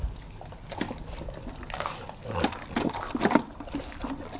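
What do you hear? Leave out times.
A dog eating raw meat from a stainless steel bowl.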